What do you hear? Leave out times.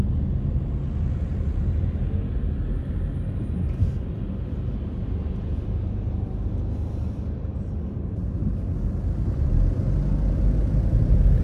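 Car driving on a town street: steady engine and tyre noise on the road.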